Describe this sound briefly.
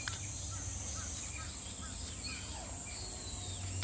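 Repeated harsh, raspy animal calls and short high chirps that fall in pitch, scattered through the whole stretch, over a steady high hiss and a low hum.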